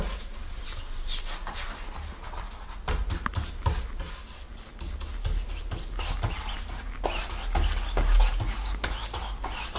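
Paintbrush scrubbing wet paint onto a canvas in many short, irregular scratchy strokes while the base coat is laid down wet-in-wet.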